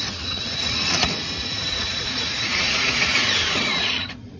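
Cordless drill running a left-hand drill bit into the broken exhaust manifold stud in a Ford 8N's cast-iron cylinder head, a steady whirring grind with a thin high whine and a sharp click about half a second in, stopping about three and a half seconds in. The bit grabs and starts tearing at the stud's threads instead of screwing the remnant out.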